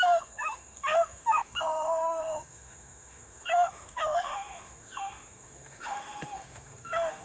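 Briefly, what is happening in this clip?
Beagles baying on a rabbit's trail.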